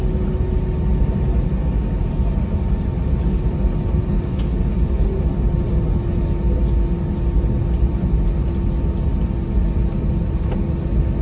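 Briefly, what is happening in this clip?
Cabin rumble of an Airbus A320 taxiing, its jet engines and airframe running steadily at low power, with a steady hum that sinks slightly in pitch.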